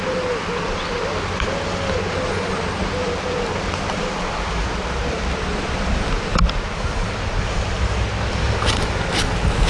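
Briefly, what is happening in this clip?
A flying insect buzzing close to the microphone.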